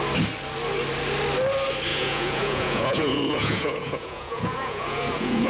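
A man's voice over a public-address system, leading a supplication in drawn-out phrases, with a loud hissing noise behind it.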